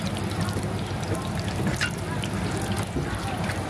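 Meat pies shallow-frying in a pan of hot oil: a steady sizzle with many small crackles, over a low steady hum.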